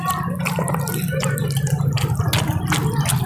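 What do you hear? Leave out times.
Wet eating sounds: fingers squishing and mixing curry-soaked rice and mouths chewing and smacking, heard as a run of short wet clicks and squelches over a steady low hum.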